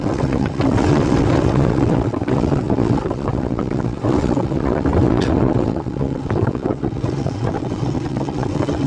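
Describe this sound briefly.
Royal Enfield Himalayan's air-cooled single-cylinder engine running steadily under way, with wind buffeting the microphone.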